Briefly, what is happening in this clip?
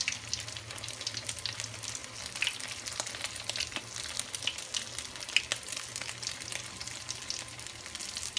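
Shrimp toast squares deep-frying in hot oil in a wok: a steady crackling sizzle.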